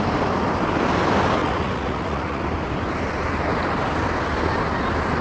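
Surf washing onto a sand beach as a steady rush, swelling slightly about a second in, with wind rumbling on the microphone.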